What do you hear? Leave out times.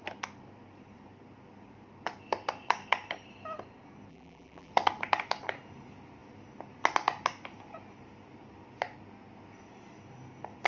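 Bubbles of a silicone pop-it fidget toy being pushed in by fingers, popping in quick runs of sharp clicks with short pauses between the runs.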